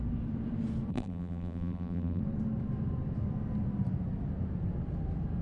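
Steady low rumble and engine drone inside a moving vehicle, with one sharp click about half a second in.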